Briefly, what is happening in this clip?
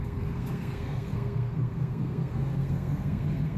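Low roaring drone heard inside the cabin of a 2009 Jeep Compass driving slowly, growing steadily louder. The mechanic takes it for a typical front wheel hub bearing noise, but warns that a CVT transmission can give off the same kind of roar.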